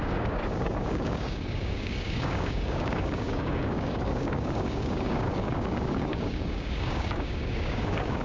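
Wind buffeting the microphone: a steady, loud rushing noise, heaviest in the low end.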